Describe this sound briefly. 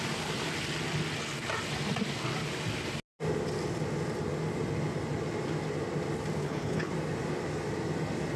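Steady roar with a low hum from the burner under a large degh of simmering biryani masala.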